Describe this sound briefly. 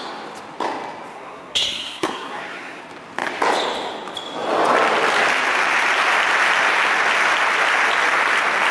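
Tennis rally in an indoor hall.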